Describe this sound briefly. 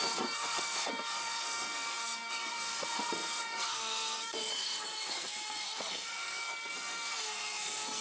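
Wood lathe running with a steady motor whine while a handheld gouge cuts a spinning wooden vase blank. The cut makes a rough scraping hiss with irregular ticks and scrapes as the tool bites and shavings fly.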